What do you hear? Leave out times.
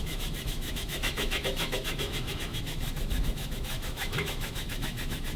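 A cloth with T-Cut cutting compound scrubbed rapidly back and forth over a metal sidecar mudguard, rubbing off old marks left by a lamp.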